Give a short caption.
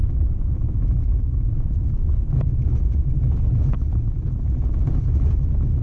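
Off-road vehicle driving along a sandy dirt wash: a steady low rumble of engine and tyres on dirt, with wind noise on the microphone, and a few faint rattles and ticks.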